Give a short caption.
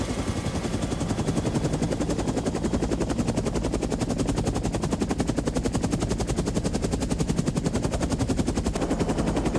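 Helicopter starting up: the turbine spools up with several rising whines.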